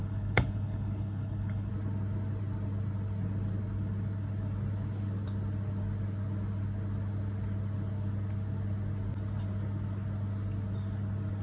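A steady low mechanical hum, with a single sharp clink of a metal spoon against a ceramic bowl about half a second in and a few faint utensil ticks near the end.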